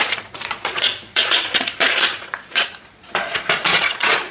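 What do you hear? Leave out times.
Thin plastic packaging crinkling and rustling in the hands as it is pulled off a printer's rechargeable battery pack, in irregular bursts of crackle.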